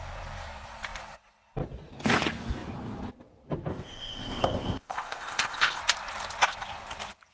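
Car tyre rolling slowly over soft and crunchy objects and crushing them, in several short takes with abrupt breaks between them. A loud burst of crushing about one and a half seconds in, and a crackling, popping stretch with many sharp clicks in the second half as liquid-filled jelly gloves are squashed.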